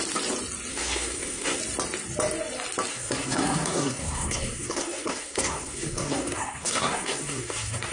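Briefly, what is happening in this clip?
Sliced onions sizzling in hot oil in a kadhai, stirred with a metal spatula that scrapes and clicks against the pan over and over.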